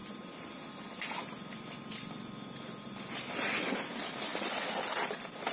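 Banana plant sheaths rustling and tearing as they are pulled off and stripped to make tying cord. After a couple of single clicks, a dense crackling builds up about three seconds in and grows louder.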